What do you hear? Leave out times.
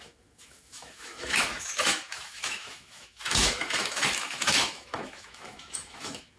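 Workout movement noise in a small room: soft irregular footfalls and shuffles on an exercise mat.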